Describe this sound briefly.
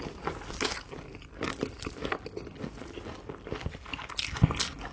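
Close-miked chewing of crispy-skinned German roast pork knuckle (Schweinshaxe), with biting, crunching of the skin and wet mouth sounds.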